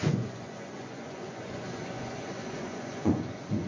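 Steady rushing hiss of keema frying in a karahi over a gas-cylinder burner. One knock comes just after the start and two more a little after three seconds.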